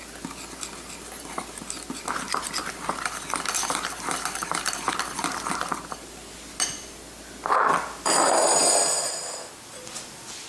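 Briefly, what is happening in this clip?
Wire whisk stirring melting chocolate and cream in a ceramic bowl.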